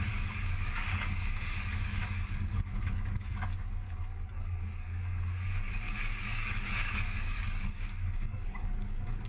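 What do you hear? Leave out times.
Acura Integra Type R's 1.8-litre VTEC four-cylinder engine running steadily as the car is driven on a dirt rallycross course, with wind noise on the microphone.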